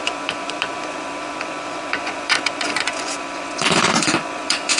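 Salvaged TDA7265 stereo amplifier board's speaker output with a steady hum and scattered clicks and pops as input wires are connected, then a dense burst of crackling about four seconds in. The noise is the sign of a poor, unfiltered input signal that still needs components to clean it up.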